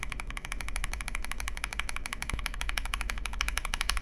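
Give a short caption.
Fast, continuous typing on a mechanical keyboard with stock linear switches in an AI03 Vega case with a polycarbonate plate and GMK keycaps.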